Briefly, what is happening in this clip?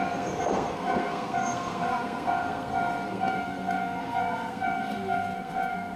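Japanese level-crossing warning bell ringing its steady repeating "kan kan" ding.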